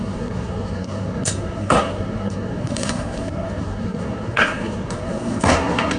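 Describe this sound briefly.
Meat cleaver chopping through rolled kebabs onto a wooden board: a few sharp knocks.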